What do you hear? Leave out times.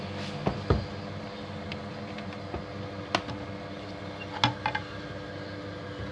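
Scattered sharp clicks and knocks of a plastic copier cartridge unit being handled, over a steady background hum.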